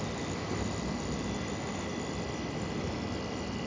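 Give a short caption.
Mid-1980s Emerson Quiet Kool 7000 BTU window air conditioner running: the steady whir of its fan and rotary compressor.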